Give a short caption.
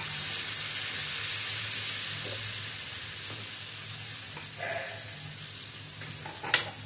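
Cubed carrot or squash and broccoli sizzling as they are tipped into a hot pan of frying shrimp on a gas burner.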